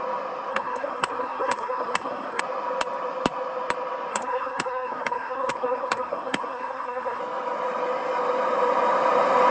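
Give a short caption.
Small propane forge burner running with a steady roar.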